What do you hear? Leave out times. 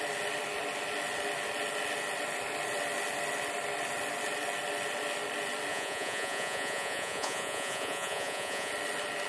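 Rotary-vane vacuum pump running steadily as it holds the vacuum in a homemade electron accelerator tube: an even mechanical noise with a steady hum of several tones.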